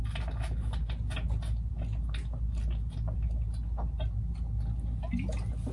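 Someone drinking from a water bottle: faint irregular gulping and swallowing clicks over a steady low hum.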